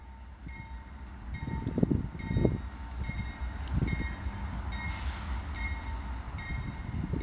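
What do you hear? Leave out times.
A Union Pacific freight train led by GE AC4400-series diesel locomotives approaches from far down the line with a steady low rumble.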